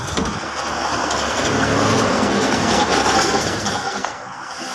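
A vehicle engine running, its sound swelling over the first few seconds and then dropping off about four seconds in.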